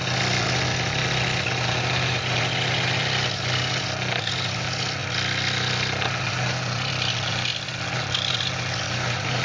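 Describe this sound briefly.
Scroll saw running steadily as its blade cuts a thin piece of light walnut, with a constant motor hum under the cutting noise.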